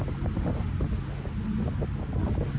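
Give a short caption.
Wind gusting over the microphone aboard a moving ferry, over the low steady hum of its engine and water washing past the hull.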